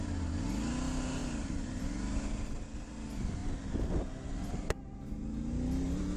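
Triumph Tiger's three-cylinder engine pulling away from a stop and gathering speed, its revs rising and falling several times. A single sharp click comes about five seconds in, then the revs climb steadily.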